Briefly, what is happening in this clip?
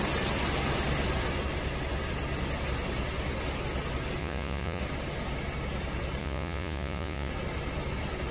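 Helicopter in flight, heard from inside the cabin: a loud, steady drone of the turbine and rotor with a constant low hum.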